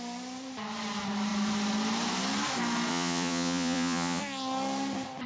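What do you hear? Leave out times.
Honda Civic rally car's engine revving hard near the limit, its pitch climbing through each gear and dropping at each shift as the car is driven flat out. The sound jumps abruptly several times as one pass gives way to the next.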